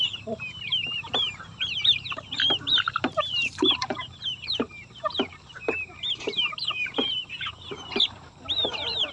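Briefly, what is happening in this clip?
A flock of young chickens feeding, with constant high peeping and clucking from many birds at once and scattered light taps.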